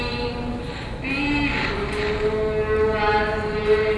Nonviolence, Occupation traffic arteries, Protest against nuclear power, The police are ready to expel the people assembled and Students, Thousands of police surrounded the people, Students sang songs, Waiting for a moment before being expelled
Sony PCM D50+ Soundman OKM II
Section, Zhōngxiào West Rd, 41號米迪卡數位有限公司